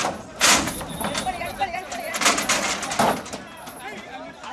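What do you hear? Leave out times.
Several men's voices talking and calling out.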